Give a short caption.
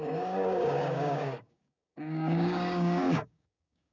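Polar bear calling.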